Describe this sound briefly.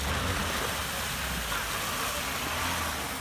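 Mitsubishi Pajero Sport's engine pulling hard as the SUV pushes through icy water and climbs out of the ford, with water and broken ice churning around the wheels.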